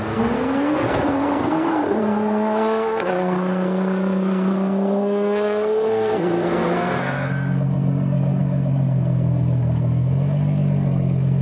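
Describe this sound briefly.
Nissan GT-R R35's twin-turbo V6 accelerating hard, its pitch climbing in steps through the gear changes.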